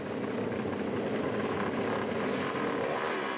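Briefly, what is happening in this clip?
Several modified drag-race motorcycle engines running loudly together.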